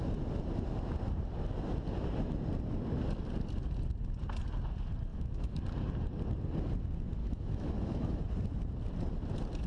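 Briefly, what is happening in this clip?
Wind buffeting a helmet camera's microphone as a mountain bike descends dirt singletrack at speed, with the tyres rumbling over the dirt.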